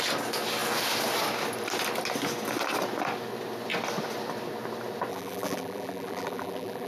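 Soft rustling and handling noise in a small room, with a few light clicks and knocks; the loudest come in a cluster about one and a half to two and a half seconds in, and a few fainter ones follow.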